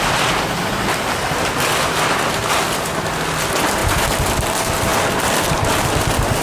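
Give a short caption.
Fish cakes deep-frying in hot oil: a steady sizzle with scattered sharp crackles and pops.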